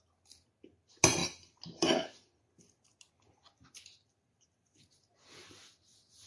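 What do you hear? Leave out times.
Eating at the table: a spoon clinking and scraping in a bowl, and chewing.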